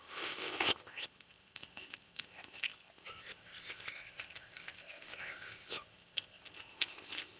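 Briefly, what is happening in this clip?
Close-up chewing and crunching of spicy pork belly with rice eaten by hand: wet mouth clicks and smacks.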